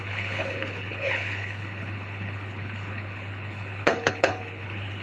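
Penne and vegetables frying in an aluminium kadai: a steady low sizzle over a constant hum. About four seconds in, three quick clinks with a short ring as a glass sauce bottle knocks against the pan.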